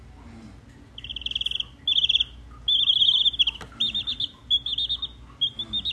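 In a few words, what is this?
chick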